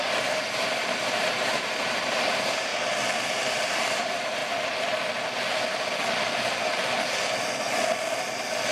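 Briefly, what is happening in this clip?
Propane torch burning steadily with a rushing noise and a steady tone running through it, its flame played on an aluminum T-joint to bring the pieces up to the melting point of the brazing rod.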